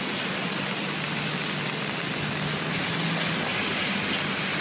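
Steady hiss of floodwater from a swollen creek running fast below, with a faint low hum underneath.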